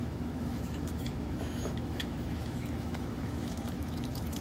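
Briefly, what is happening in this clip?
Lemon half being squeezed in a hand-held hinged citrus press over a glass bowl: faint squishing and juice dripping, with a few light clicks, over a steady low hum.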